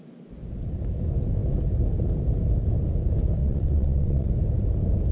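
Wood fire burning hard up a standing log: a loud, steady low rumble of flames with faint crackling. It starts about half a second in and swells over the next second.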